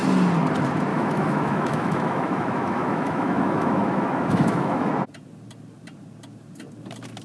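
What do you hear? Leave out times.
1997 Ford Mustang GT's 4.6-litre two-valve V8 with Flowmaster Super 44 exhaust pulling hard, its note climbing in pitch and dropping back at each gear change.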